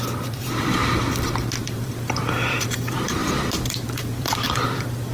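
Small sharp clicks and taps of fingers and fingernails on a tiny plastic doll clutch bag as it is pried at to open it, a handful of clicks over a few seconds, with soft breathing close to the microphone and a low steady hum.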